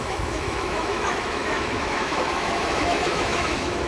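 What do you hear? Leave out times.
Outdoor street noise.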